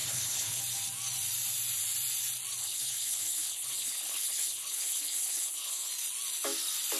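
Angle grinder with an abrasive disc grinding the bevel of a steel axe head, a steady hissing noise of disc on metal.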